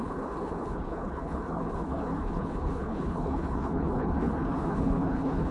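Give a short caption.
Diesel freight locomotive approaching: a steady low engine rumble with a few held tones, growing louder.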